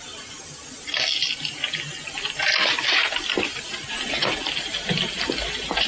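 A sharp click about a second in, from a press camera firing its flashbulb, then scattered faint clicks and knocks from people moving about.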